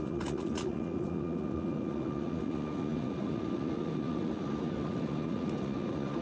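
Cabin noise inside an Embraer 190 rolling along the runway just after landing: a steady rumble with a held hum from its General Electric CF34 turbofans. A couple of brief clicks about half a second in.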